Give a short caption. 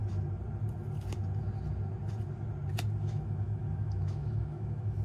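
Trading cards being flipped through by hand, with small scattered clicks and rustles as each card is slid off the stack, over a steady low hum.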